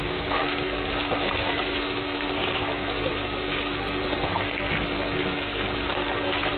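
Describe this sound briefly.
African elephants drinking at a waterhole: irregular soft splashes and slurps of water as they draw it up with their trunks, over a steady hiss and low hum.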